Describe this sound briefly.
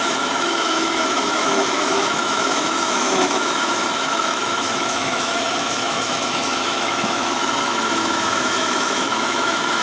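Small benchtop wood lathe running steadily with a constant high whine, while a hand-held turning chisel cuts the spinning wooden blank.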